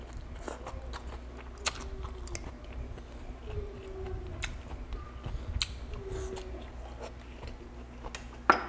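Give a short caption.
Close-up chewing and crunching of coleslaw (shredded cabbage).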